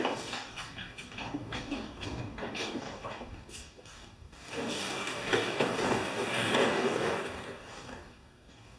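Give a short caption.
Clattering and rolling of a steel scissor lift cart and a push mower on a concrete floor as the cart is lowered, the mower taken off and the cart wheeled away.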